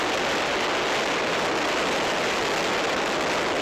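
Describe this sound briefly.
Steady, loud wind and road noise from a motorcycle moving at highway speed, with wind rushing over the microphone and the engine running underneath.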